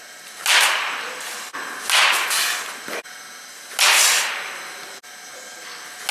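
Baseball bat striking pitched balls in a batting cage: four sharp cracks about two seconds apart, each echoing and fading over about a second.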